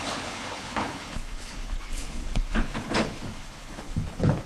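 Knocks and clicks from the plastic lid of a roof-mounted ski box being handled, then a car door being opened, with the sharpest knock near the end.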